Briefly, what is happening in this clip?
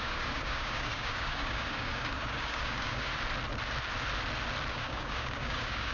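Steady road and wind noise of a car driving at freeway speed, an even hiss and rumble with no changes.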